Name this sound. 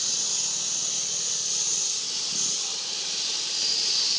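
hiss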